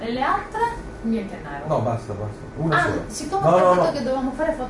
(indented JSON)
{
  "title": "In copisteria, h 10,30 25/01/2010",
  "description": "Copisteria, (romanlux) (edirol r-09hr)",
  "latitude": "38.11",
  "longitude": "13.36",
  "altitude": "27",
  "timezone": "Europe/Berlin"
}